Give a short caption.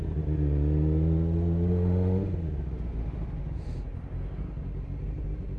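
Sportbike engine at low speed in traffic: two quick throttle blips.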